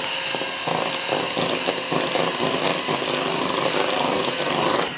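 Electric hand mixer whirring steadily as its beaters whisk cake batter in a plastic bowl, stopping near the end.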